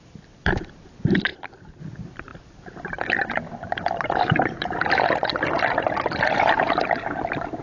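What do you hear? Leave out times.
Underwater sound heard through a camera housing.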